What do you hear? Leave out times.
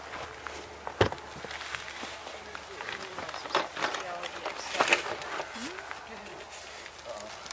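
Scattered knocks, clicks and scrapes of black plastic tubing being handled and fed down a well by hand, with faint voices in the background.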